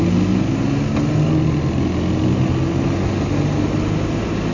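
A vehicle's engine running steadily under way, its pitch drifting slightly up and down, over continuous road and wind noise.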